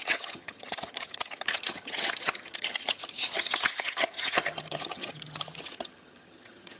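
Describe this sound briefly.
Plastic wrapper of a 2020 Donruss football card pack being torn open and crinkled in the hands.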